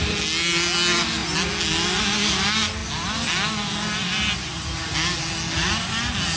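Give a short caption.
Engines of small youth motocross dirt bikes revving hard around a dirt track, several at once. Their pitch climbs and drops again and again through the gears.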